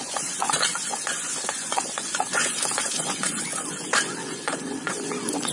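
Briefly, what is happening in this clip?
Metal spatula scraping and clinking in a metal kadai and against a steel plate as fried potato pieces are lifted out of the oil, in quick irregular knocks. A light sizzle of hot oil carries on underneath.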